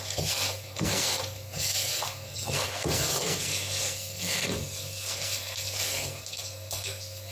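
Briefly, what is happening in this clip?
Wooden spatula scraping and pushing a crumbly peanut-and-sugar mixture around a non-stick frying pan, with several sharper knocks of the spatula against the pan.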